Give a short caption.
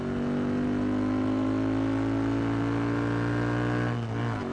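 Royal Enfield Continental GT 650's parallel-twin engine through its stock exhaust, heard from the rider's seat on the move.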